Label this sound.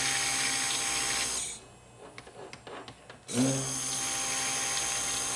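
stick blender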